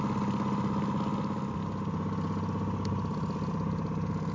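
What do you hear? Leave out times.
Boat motor running steadily at slow trolling speed, a constant hum with a higher steady tone above it.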